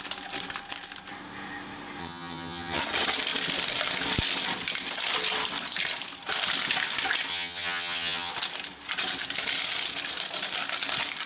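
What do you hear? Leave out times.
Twin-shaft shredder's rotating cutter discs crushing one thing after another: a soccer ball flattened and torn.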